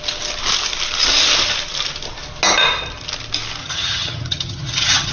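Thin-walled steel bicycle tubes clinking and knocking against each other and the workbench as they are handled, with a rustle of their wrapping. One sharper, ringing metal clink about two and a half seconds in.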